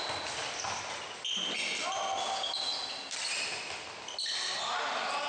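Sounds of an indoor floorball game in a large, echoing sports hall: players' shoes squeaking in short high chirps on the hall floor, with players calling out.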